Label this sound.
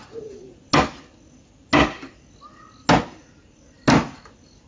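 machete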